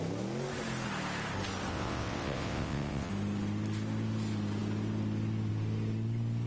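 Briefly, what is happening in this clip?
Car engines at full cry on a wet road: first a high, wavering rev from a Holden Commodore ute sliding through a turn.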